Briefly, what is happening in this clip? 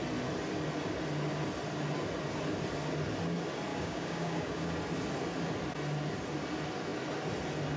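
Steady roar of glassworking gas burners and blowers, with a low hum underneath that wavers slightly.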